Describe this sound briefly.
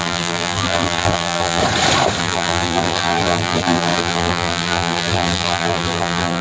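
Dogs splashing and wading through shallow water, with many short splashes and sloshes as they run and play.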